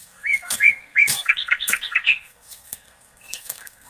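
A small bird chirping a quick run of short notes, between sharp snaps and cracks as dry twigs and brush are broken and pulled away.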